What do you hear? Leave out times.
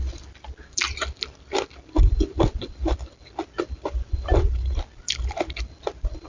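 Close-up chewing and crunching of raw round green eggplant and rice.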